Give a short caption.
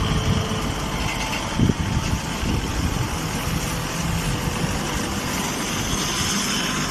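Straw baling machine running with a steady mechanical noise and a few sharp knocks.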